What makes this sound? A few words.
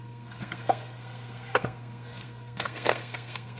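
plastic bag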